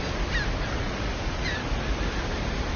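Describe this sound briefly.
Steady rushing noise of water with a few faint, short chirps.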